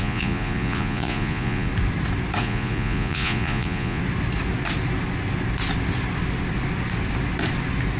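Stiff paper flashcards being flipped off the front of a stack one after another, each card giving a faint sharp snap, about one a second, over near-silent room tone.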